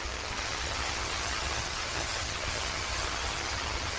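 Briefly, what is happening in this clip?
Waterfall: a steady rush of water falling onto rock.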